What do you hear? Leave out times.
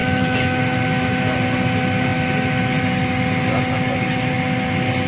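Airliner cabin noise.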